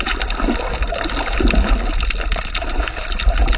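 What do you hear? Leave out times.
Underwater sound picked up by a camera submerged while snorkeling: muffled water movement and gurgling, with a steady scatter of fine crackling clicks.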